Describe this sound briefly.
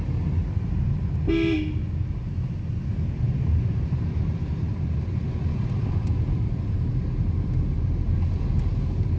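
Steady engine and tyre rumble heard from inside a moving car's cabin.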